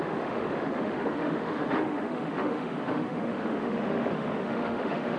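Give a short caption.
Loud, steady roar of wind and rough sea, with three rushing surges of breaking waves.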